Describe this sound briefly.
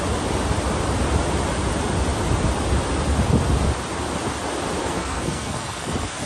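Steady rush of a cruise ship's wake churning the sea, with wind rumbling on the microphone.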